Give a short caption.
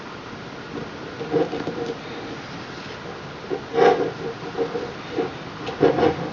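Plastic round knitting loom being worked as loops are lifted off its pegs with a needle during the cast-off.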